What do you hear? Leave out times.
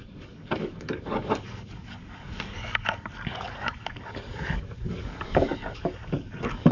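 Irregular clinks, knocks and rattles of metal fittings and a boat hull being handled on its trailer as the winch strap hook is unhooked from the bow eye.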